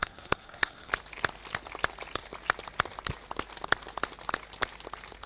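Sparse, faint applause from a few people clapping, separate claps a few times a second, stopping shortly before the end.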